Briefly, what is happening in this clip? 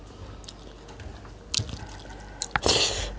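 Close-up eating sounds: chewing a mouthful of food eaten by hand, with fingers scraping rice and dal off a steel plate. Short, irregular noises, a few of them louder than the rest.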